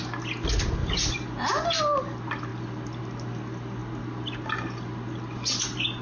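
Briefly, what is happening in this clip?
Tap water running steadily into a sink while two budgerigars bathe in the stream, with short sharp splashes and chirps from the birds.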